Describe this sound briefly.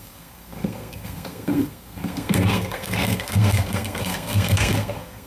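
Sewing machine restitching the side seam of a small fabric coin purse where it had slipped out. It runs in short stop-start bursts.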